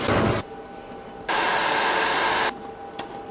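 Two knocks from the metal case of a server rack battery as it is handled and set in place, then a steady hiss lasting about a second that starts and stops abruptly.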